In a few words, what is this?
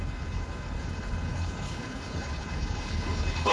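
car horn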